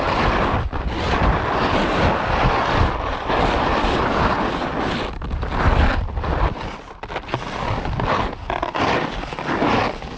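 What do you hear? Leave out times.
Skis scraping across hard, icy snow on a steep descent, the noise coming in long runs broken by short pauses as the skier turns.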